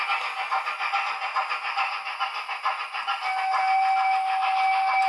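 Model steam locomotive's sound decoder playing through a small Dumbo loudspeaker: regular steam chuffing, then a long steam whistle about three and a half seconds in that is the loudest sound and carries on.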